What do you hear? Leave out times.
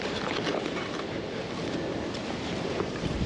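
Metal detectorist's digging spade cutting and levering grass turf.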